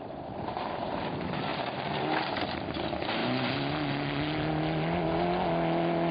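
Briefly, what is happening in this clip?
Rally car approaching at speed, growing louder, its engine note held high and stepping slightly upward in pitch.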